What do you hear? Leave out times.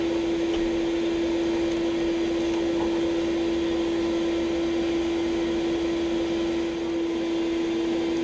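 Bee vacuum running steadily: an even motor hum with one strong steady tone and a hiss. It comes on abruptly and has a few faint knocks and clicks over it.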